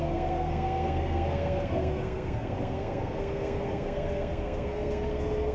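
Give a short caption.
Mercedes-Benz O345 city bus under way: the diesel engine hums steadily under the whine of its ZF 4HP-500 automatic gearbox.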